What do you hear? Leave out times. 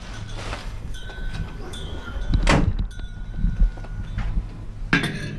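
Stainless-steel parts of a murukku machine clinking and knocking as they are handled and fitted, a handful of sharp metallic knocks, over a steady low hum.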